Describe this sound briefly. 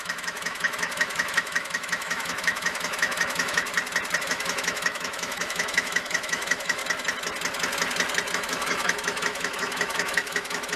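Single-cylinder air-cooled diesel engine of a 1964 Deutz D15 tractor running with a steady knocking beat at idle.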